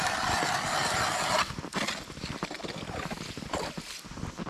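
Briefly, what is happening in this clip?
Footsteps crunching through deep snow.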